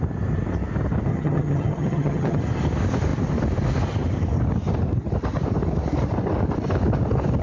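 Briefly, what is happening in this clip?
Loud wind buffeting on the microphone, a dense steady rumble that cuts in suddenly just before this point.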